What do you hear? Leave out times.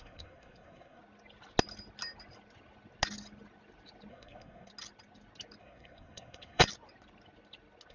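A spoon clinking and scraping against a ceramic bowl of cornflakes and yogurt, in irregular short, sharp clinks.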